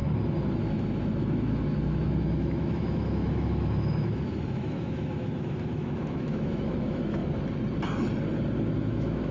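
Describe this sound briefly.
Bus engine and road noise heard inside the moving bus's cabin on a wet road.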